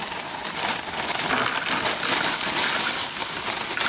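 Tortilla chips rattling out of a crinkling plastic chip bag into a bowl, a continuous dense crackle.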